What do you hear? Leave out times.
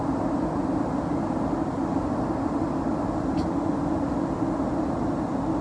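Steady airliner cabin noise during descent: an even rush of engine and airflow with a constant low hum running under it, heard from inside the first-class cabin.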